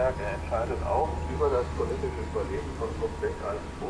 radio playing outside, cheap loudspeakers, may 31, 2008 - Project: "hasenbrot - a private sound diary"